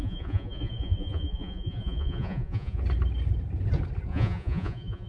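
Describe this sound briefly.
Cab noise of a GAZelle van driving at highway speed: a steady low rumble of engine and tyres on the road, with scattered knocks and rattles as the van rides over the surface. A thin high whistle comes and goes over it.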